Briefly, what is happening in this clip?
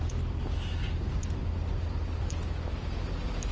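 A steady low engine drone.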